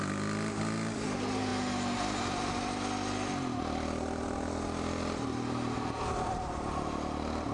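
Yamaha Raptor 700 quad's single-cylinder four-stroke engine running under way, its pitch rising and falling several times with throttle changes.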